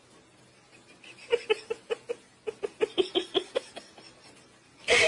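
Small dog, a Pomeranian, yapping in two quick runs of short high yips, about five or six a second. A short loud noise comes near the end.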